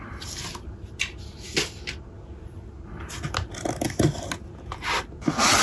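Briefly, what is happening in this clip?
Paper and cardboard packaging rustling and scraping under handling, with scattered light taps, as a boxed speaker is gripped and lifted out of its cardboard shipping box.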